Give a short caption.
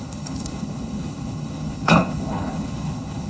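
Besan batter sizzling faintly in an oiled non-stick pan, a soft crackling hiss over a steady low hum.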